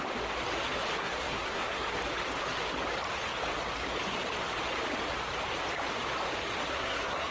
Ilmstraße, Bad Berka, Deutschland - River tones, forms, and gestures 5- 200421.PM22-23
A binaural project.
Headphones recommended for best listening experience.
A personally "defined" 400 Meter space of the Ilm river revealing its diverse tones, forms and gestures. The night peripheral ambience is relatively calm so there is less masking of the space.
Recording technology: Soundman OKM, Zoom F4.
20 April 2021, 22:50